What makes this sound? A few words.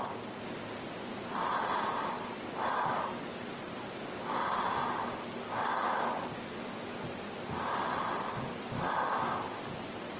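breathing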